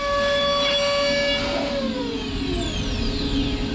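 Datron Neo's high-speed milling spindle whining faintly at a steady pitch, then about two seconds in the pitch falls away as the spindle winds down at the end of the cut.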